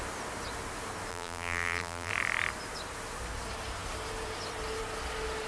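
Frogs croaking at a pond: two short raspy calls in quick succession about two seconds in, over a low rumble, with a faint steady hum coming in past the middle.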